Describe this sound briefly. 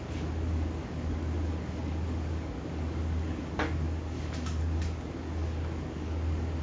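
Impact wrench hammering on the transfer case's output flange nut.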